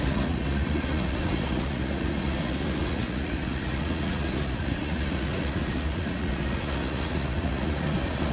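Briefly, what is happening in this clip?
Freight train of tank cars rolling steadily past, with wheels rumbling and clacking over the rails.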